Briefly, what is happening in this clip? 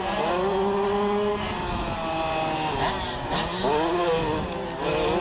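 Small single-cylinder two-stroke dirt bike engines, the 2007 KTM 65 SX and other minibikes close by, revving up and down through throttle changes and gear shifts while racing, with several engine pitches rising and falling over one another.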